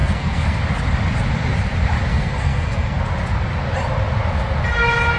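Wind rumbling on the microphone, with one short high-pitched whine about four and a half seconds in.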